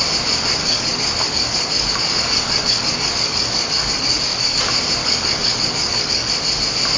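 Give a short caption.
Cicadas singing steadily in one continuous high-pitched buzz.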